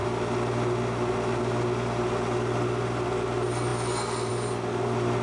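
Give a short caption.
6-inch bench grinder running with a steady motor hum while a machine screw held in a small hand knob is ground to length against the wheel.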